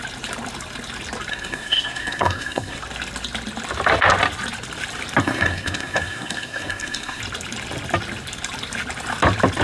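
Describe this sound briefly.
Wooden planks knocking against each other and the deck frame as they are handled and set in place: scattered sharp knocks.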